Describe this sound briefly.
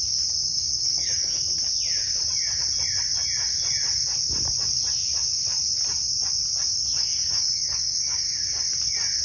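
Steady, high-pitched insect chorus, with several runs of short repeated chirps from another small creature over it.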